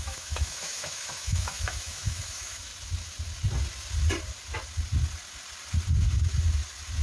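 Oil sizzling in a frying pan as chopped tomato, onion and whole spices are sautéd, with a wooden spatula stirring and knocking against the pan. Potato wedges go in partway through, after which the sizzle eases a little, and the knocks of stirring grow heavier near the end.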